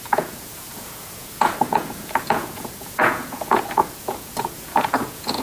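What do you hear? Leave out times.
Backgammon checkers and dice clacking on the board in irregular sharp clicks, some in quick clusters, as moves are played.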